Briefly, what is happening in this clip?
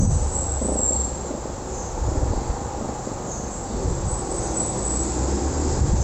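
Crickets chirping faintly and steadily in the background.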